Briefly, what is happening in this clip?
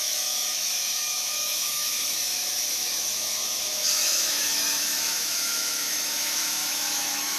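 Electric marble cutting machine sawing through marble slabs: a loud, steady, high-pitched grinding hiss.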